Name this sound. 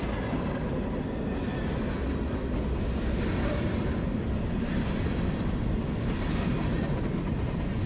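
freight train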